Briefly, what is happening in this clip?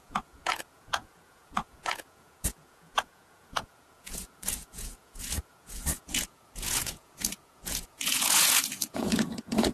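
Close-miked handling sounds of makeup products and tools on a hard tabletop.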